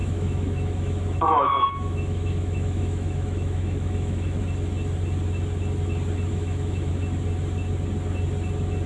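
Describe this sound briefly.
Fishing boat's engine running at a steady drone.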